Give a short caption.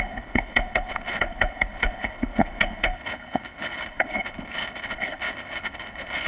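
Kitchen knife chopping garlic on a wooden cutting board.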